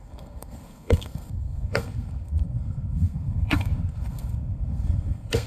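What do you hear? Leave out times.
Sledgehammer blows breaking up a block of concrete around an embedded iron rod. There are nine heavy strikes.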